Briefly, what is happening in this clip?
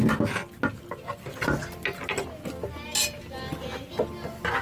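Clinking and scraping of a ladle in a non-stick frying pan and of spoons on plates, with a handful of sharp knocks spread through.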